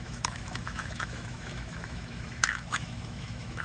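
A few light clicks and taps from plastic Easter eggs being handled, over a low steady hum. The two sharpest clicks come close together nearly three seconds in.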